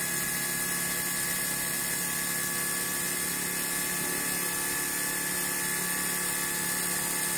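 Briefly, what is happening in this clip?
A 220 V universal (mixer/drill) motor with a drill chuck, running off a 12 V battery.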